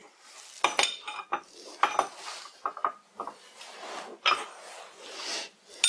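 Steel tools and lathe parts clinking and scraping as the tailstock is adjusted: several separate metal clinks with short ringing, and a louder ringing clank near the end.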